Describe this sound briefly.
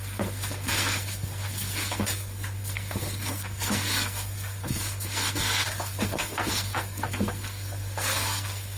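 Hands kneading soft brown bread dough on a wooden chopping board: irregular soft pats and squishes.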